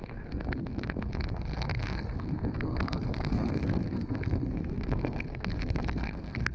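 Wind and spray buffeting the microphone in heavy gusts over the steady roar of the Horseshoe Falls, with many sharp crackles throughout.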